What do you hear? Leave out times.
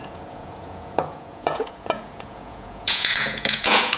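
Wooden spatula tossing fried chicken wings in a stainless steel mixing bowl.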